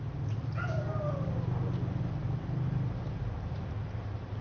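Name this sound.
whimper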